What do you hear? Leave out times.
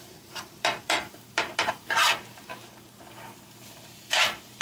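Metal spoon scraping and stirring vegetables around a nonstick skillet during stir-frying, in clusters of quick, irregular strokes with short pauses between them.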